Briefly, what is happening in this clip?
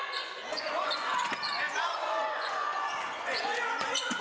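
Basketball game sounds echoing in a gym: the ball dribbling on the hardwood floor under overlapping shouts from players and the bench.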